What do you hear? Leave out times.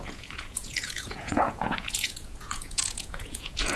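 A person biting and chewing an egg tart close to the microphone: irregular crackles and clicks from the pastry, with a few louder bites.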